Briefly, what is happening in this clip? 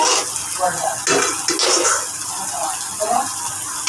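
A spatula scraping and knocking against a metal wok as banana fritters are turned and lifted out of hot frying oil, with the oil sizzling. The knocks come irregularly.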